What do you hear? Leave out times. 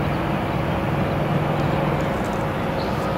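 GE diesel locomotive of a freight train running downgrade as it approaches and passes: a steady engine hum over the rumble of steel wheels on rail.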